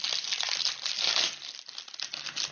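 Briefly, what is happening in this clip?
Clear plastic wrapping crinkling and rustling as hands pull it off a new electric immersion water heater and its cord.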